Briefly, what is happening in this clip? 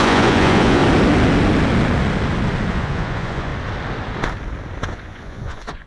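E9-6 black-powder model rocket motor firing: a loud, even rushing noise heard from a camera riding on the rocket.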